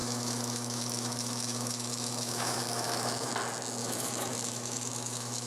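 Electric motor of a BWS-50 SAR scrap wire stripping machine running with a steady hum while 14-2 Romex cable is fed through its rollers and blades to slit off the outer sheath. The sound turns rougher for about a second midway.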